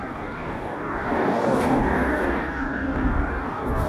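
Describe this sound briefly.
Road traffic passing on a city street.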